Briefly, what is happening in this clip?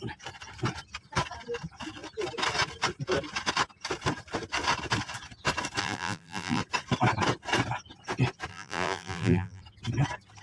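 Irregular scraping, clicking and rubbing of hands working at the roof tiles and stainless steel tie wire overhead.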